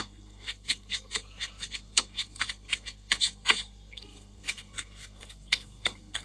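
Pestle pounding cooked fish and yellow spice paste in a stone mortar: a quick, uneven run of short knocks, about three a second.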